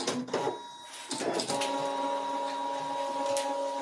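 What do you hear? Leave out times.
Brother ScanNCut cutting plotter starting its test cut.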